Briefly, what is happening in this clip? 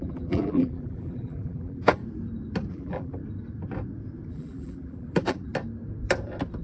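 Irregular light metallic clicks and taps as a hood-hinge bolt is worked in by hand and a socket and ratchet are handled against the hinge.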